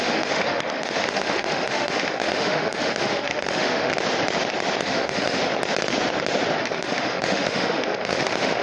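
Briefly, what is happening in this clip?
Fireworks display.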